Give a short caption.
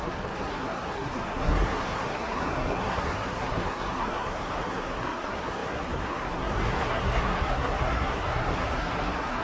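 Cascading mountain creek: a steady rush of water tumbling over rocks.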